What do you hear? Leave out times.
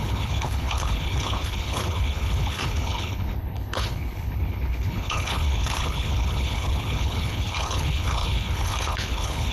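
Small motor of a battery-powered cat toy running with a faint whir, cutting out briefly a few times, with scattered sharp clicks and taps as the feather wand is moved and batted.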